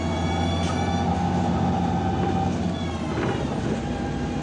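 MAZ 203 city bus heard from inside the cabin while under way: the drivetrain gives a steady whine over a low drone. About two and a half seconds in, the drone eases and the whine falls in pitch as the bus comes off the throttle.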